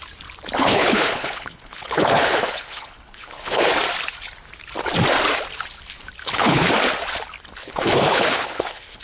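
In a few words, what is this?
water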